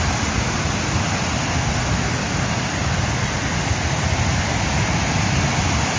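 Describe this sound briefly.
Ocean waves breaking on a sandy beach: a steady rushing surf noise, with a low rumble of wind buffeting the microphone.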